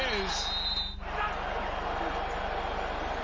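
Football game broadcast audio: a faint commentator's voice, then a short dropout at an edit about a second in, followed by steady stadium crowd noise.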